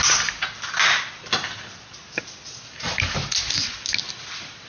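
A scatter of light knocks and clicks from someone moving about a small room, the loudest about a second in, thinning out near the end.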